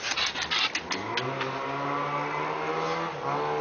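A motor vehicle engine running with a low, steady drone: it rises in pitch about a second in, then holds for about three seconds. A few sharp clicks come before it.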